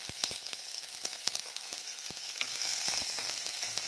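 Freshly added sliced onions sizzling in hot oil in a steel pressure cooker, a steady hiss with scattered crackling pops. A steel spoon stirs them near the end.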